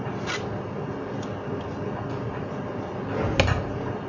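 Tarot cards being drawn and laid on a cloth-covered table: two short card clicks, a light one about half a second in and a louder one near the end, over a faint steady hiss.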